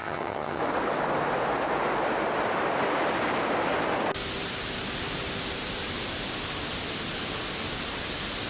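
Giraffe sound soother playing its ocean-waves sound: a surf wash that swells steadily louder. About four seconds in, it switches abruptly to the soother's steady white noise.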